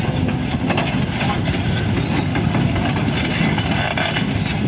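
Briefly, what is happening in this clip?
Volvo crawler excavator working: its diesel engine runs steadily under load while the steel tracks and bucket clank and rattle on rock and dirt.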